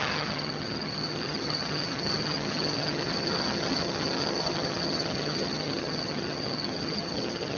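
Crickets chirping, a continuous high, finely pulsing trill over a soft outdoor hiss.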